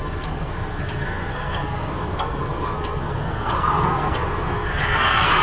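Mercedes-Benz truck's diesel engine idling, heard from inside the cab with the door open, with a faint regular ticking about twice a second over it. A rushing swell of noise rises about three and a half seconds in and fades near the end.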